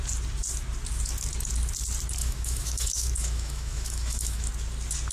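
Irregular light ticks and pattering on a wet concrete floor, the loudest tick about two and a half seconds in, over a low steady hum.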